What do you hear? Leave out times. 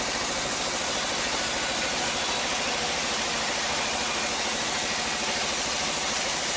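Band sawmill running loud and steady, its vertical blade sawing lengthwise through dry timber.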